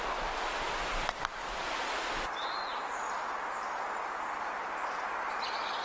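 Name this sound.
croquet ball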